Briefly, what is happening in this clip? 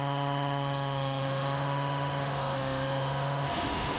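Large two-stroke chainsaw running under load, ripping lengthwise along a log in a freehand milling cut, its engine pitch wavering slightly as the cut is fed.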